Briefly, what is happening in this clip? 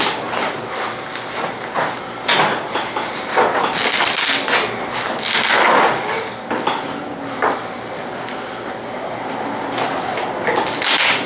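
Rustling and crinkling of vacuum-bagging film and breather cloth being pulled off and bunched up from composite layups, in irregular bursts.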